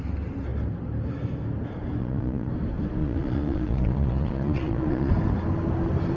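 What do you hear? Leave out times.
Street traffic: the low rumble of a motor vehicle's engine, growing slowly louder.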